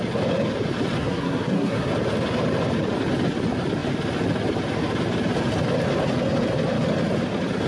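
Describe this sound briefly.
Railroad speeder (track motor car) running along the rails: its small motor runs steadily under a constant rumble of steel wheels on track, with a few clicks as the wheels cross rail joints.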